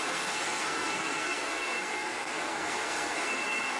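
BaByliss Pro hand-held hair dryer running steadily while blow-drying wet hair: an even rush of air with a faint high whine.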